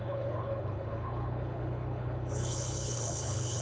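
Car engine idling steadily with the AC running while the refrigerant is charged. About two and a half seconds in, a loud hiss starts and lasts about a second and a half: R134a gas spurting from the loosened charging-hose fitting as the hose is bled of air.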